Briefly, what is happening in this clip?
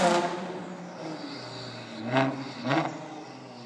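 Straight-piped, catless Nissan GT-R twin-turbo V6 idling with a steady low note.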